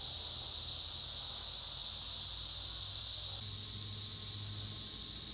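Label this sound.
cicadas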